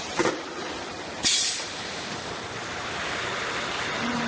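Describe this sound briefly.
Automatic measuring-cup filling and sealing machine running.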